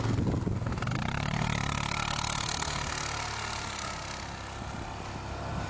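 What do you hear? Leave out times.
Quad bike engine running, its pitch rising and falling as it revs up and eases off.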